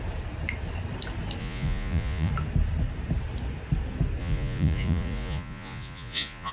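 Spatula stirring and beating eggs in a glass bowl: faint scraping with light, irregular clicks and taps of the spatula against the glass. The stirring stops about three-quarters of the way through, followed by a couple of sharper taps.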